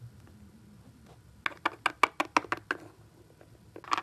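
Hard plastic toy figures hopped along a stone countertop, making a quick run of light taps like little footsteps about one and a half seconds in, with a few more taps near the end.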